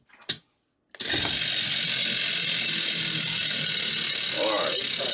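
Large pegged prize wheel spun hard about a second in, its pegs clattering in a fast, steady ratcheting as it whirls at full speed.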